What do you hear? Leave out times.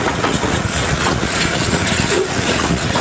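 BR Standard Class 8 4-6-2 No. 71000 'Duke of Gloucester', a three-cylinder steam locomotive, running as heard from its footplate: a loud, steady rumble of engine and wheels.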